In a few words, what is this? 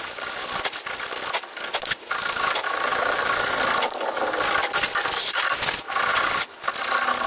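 file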